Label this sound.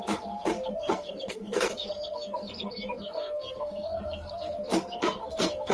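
hand handling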